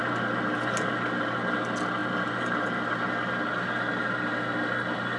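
Steady mechanical hum, like a running fan or motor, with a low drone underneath. A few faint light clicks in the first couple of seconds as computer parts are set into the dishwasher's wire rack.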